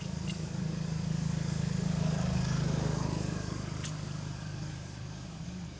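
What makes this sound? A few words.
motor vehicle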